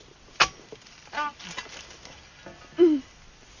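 One sharp chop about half a second in: the chisel blade of a dodos, a long-poled palm harvesting chisel, striking the stalk of an oil palm fruit bunch.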